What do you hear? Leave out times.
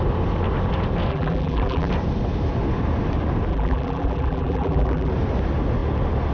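Off-road vehicle engine running while driving over sand dunes, with wind buffeting the microphone.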